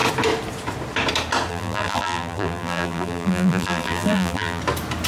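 Irregular metal-on-metal clinks and knocks of tools against the alternator and its bracket as it is worked loose, several in quick succession.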